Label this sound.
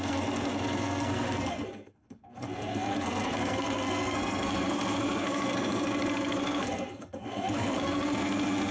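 sewing machine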